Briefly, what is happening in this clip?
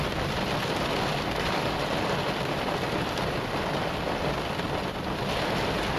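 Heavy thunderstorm rain pouring steadily onto a car.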